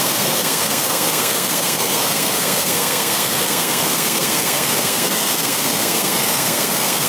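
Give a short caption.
Athabasca Falls: the Athabasca River pouring over the falls, a loud, steady rush of falling water.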